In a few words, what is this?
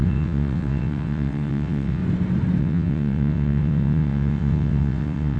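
combine harvester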